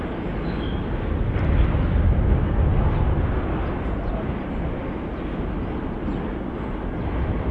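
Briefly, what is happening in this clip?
Steady rolling rumble of a container freight train passing in the distance.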